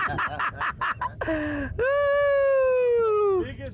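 Excited men's voices, then about two seconds in a long drawn-out shout from one man, its pitch slowly falling, lasting about a second and a half.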